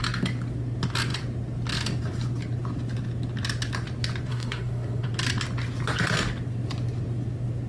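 Tombow tape runner drawn in short strokes over the back of a paper die cut, a series of small clicks and rasps, with a louder knock near the end as the tape runner is set down on the table.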